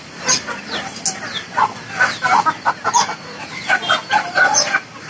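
A group of young Aseel chickens clucking and chirping, with many short calls overlapping and coming thicker a little past the middle.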